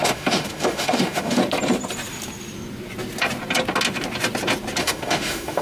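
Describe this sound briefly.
Ratchet wrench clicking and metal tools clattering in bursts as a nut is run down on a battery cable terminal.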